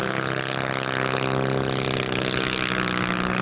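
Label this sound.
model airplane engine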